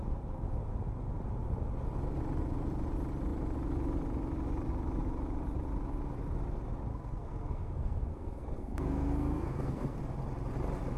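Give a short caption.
Royal Enfield motorcycle engine running steadily under load as the bike climbs a rough hill road, with wind rushing past.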